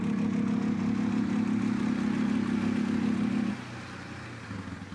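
Quad bike (ATV) engine held at high revs under load in deep mud for nearly four seconds, then suddenly dropping back to a quieter, lower running.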